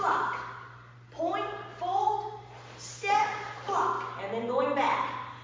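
Speech: a woman calling short commands at a steady pace, about one every second, the count for stepping karate blocks.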